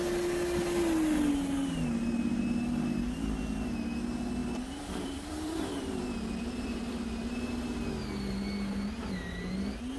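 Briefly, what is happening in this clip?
A motor vehicle's engine revving.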